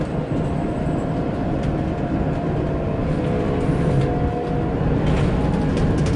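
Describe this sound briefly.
Scania N94UD double-decker bus heard from inside the lower deck: the diesel engine and automatic gearbox pulling under kickdown, with a whine that climbs in pitch as the bus accelerates.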